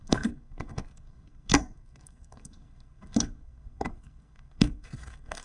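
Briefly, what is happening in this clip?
Slime filled with beads being pressed, poked and stretched by hand.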